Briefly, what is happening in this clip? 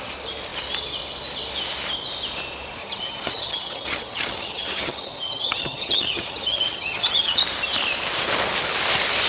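Small birds chirping and trilling, with footsteps and scattered crackles in dry fallen leaves.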